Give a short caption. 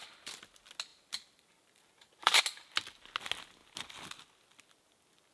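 Long-handled loppers snipping through branches and brush.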